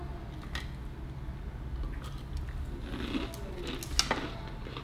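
Close-up eating sounds: biting and chewing fried food, with scattered small crackles and clicks and one sharp click about four seconds in, over a steady low room hum.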